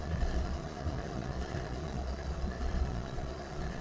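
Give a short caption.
GE ES40DC diesel-electric locomotive idling, its GEVO-12 V12 diesel running with a steady low rumble and hum.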